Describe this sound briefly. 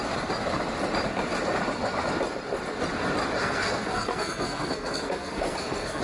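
Pakistan Railways AGE-30 diesel locomotive passing close by.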